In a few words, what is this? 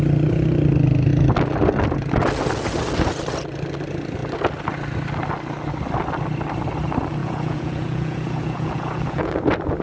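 motorcycle engine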